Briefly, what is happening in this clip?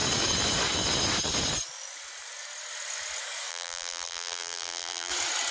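Angle grinder with a diamond disc cutting a groove into stone, a loud grinding hiss.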